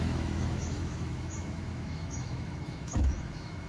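Low rumble of a passing road vehicle fading away, with faint bird chirps. A single loud thump comes about three seconds in.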